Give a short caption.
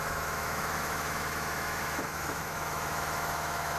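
Trailer-mounted concrete pump and transit mixer running steadily at a constant engine pitch while concrete is fed into the pump's hopper and pumped.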